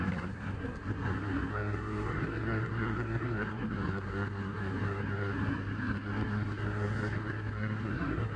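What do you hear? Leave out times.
Motorcycle engine running while riding, its pitch climbing under acceleration and dropping back at gear changes several times, over steady wind and road noise.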